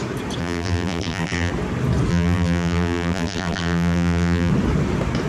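Semolina and curd being mixed by hand in a steel bowl: a soft, steady rustle with scattered light clicks against the metal.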